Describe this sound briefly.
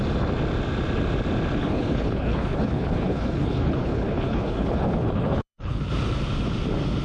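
Loud wind noise on the microphone over a motor scooter's engine, heard while riding along a road.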